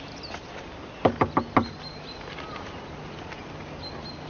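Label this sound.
door knock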